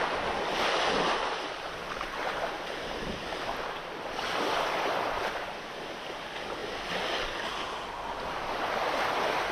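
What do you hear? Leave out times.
Surf washing onto a sandy beach in slow swells, with wind on the microphone.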